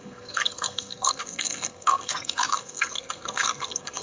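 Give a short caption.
Close-miked chewing of crispy battered fried chicken wings: irregular crunches and wet mouth clicks coming in clusters, with a faint steady hum underneath.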